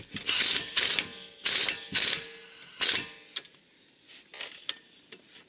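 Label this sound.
ratchet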